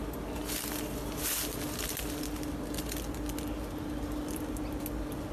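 Soft rustling and scattered light ticks from moving through dry undergrowth and leaf litter, with two brief swishes early on, over a faint steady low hum.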